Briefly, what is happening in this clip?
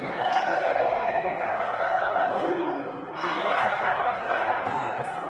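A basketball bouncing on a hardwood gym floor as it is dribbled and passed in a pickup game, over players' voices calling out across the gym.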